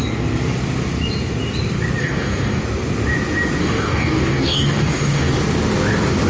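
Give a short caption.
Steady low mechanical rumble, with scattered bird chirps throughout.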